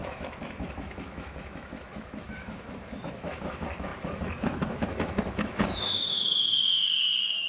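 Fireworks: a fan of shots fired in quick succession, a dense rattle of rapid pops. About five and a half seconds in, a loud shrill whistle falling slightly in pitch for about two seconds.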